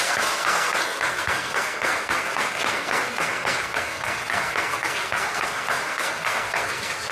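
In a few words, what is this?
applause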